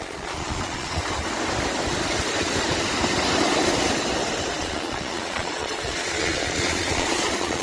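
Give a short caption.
Surf of a slightly rough sea breaking and washing in foam over a pebble beach and around rocks, a steady rush that swells and eases, with wind buffeting the microphone.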